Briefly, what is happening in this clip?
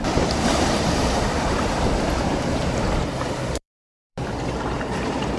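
Shallow tide-pool water sloshing and trickling around rocks as a hand moves through it, with surf behind.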